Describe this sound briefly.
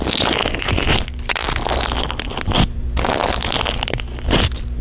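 A brief rustle.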